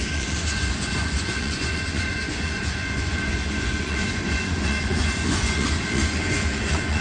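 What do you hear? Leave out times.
Freight train cars passing close by, wheels rumbling and clattering over the rail joints, with a steady high whine over the rumble. Autorack cars go by first.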